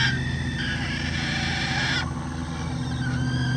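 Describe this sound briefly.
Bantam rooster giving its hawk alarm call, the warning for an aerial predator.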